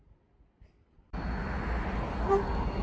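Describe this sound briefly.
Train horns from several trains in turn. First two short toots from a Transperth B-series electric railcar.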